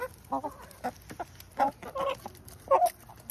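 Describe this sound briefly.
Chickens clucking while pecking mealworms from a hand.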